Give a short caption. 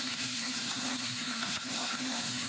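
Veal pieces sizzling steadily in foaming olive oil and butter in a stainless steel sauté pan over a gas flame as they start to brown, turned now and then with metal tongs. A steady low hum runs underneath.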